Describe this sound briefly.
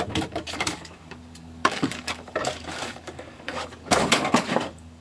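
Irregular cracks, knocks and scrapes as pieces of the old built-in fridge's fiberglass and laminate countertop are pulled and broken away by hand.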